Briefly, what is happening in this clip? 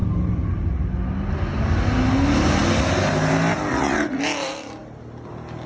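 Muscle cars accelerating hard past on a street, one after another.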